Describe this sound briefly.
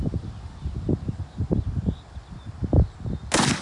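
Low, uneven rumble of wind noise on the microphone for most of the time.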